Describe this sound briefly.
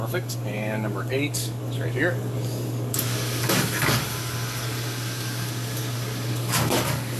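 Steady low hum of a soda vending machine, with several sharp mechanical clicks as its vend-motor switches are worked with a screwdriver to run a vend.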